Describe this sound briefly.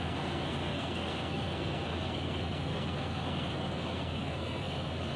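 Combine harvester at work cutting rice, its engine and machinery making a steady, loud mechanical din.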